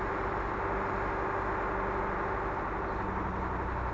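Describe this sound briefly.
CAS 20 Terno fire truck's diesel engine and road noise heard from inside the cab while driving, a steady low drone with no siren.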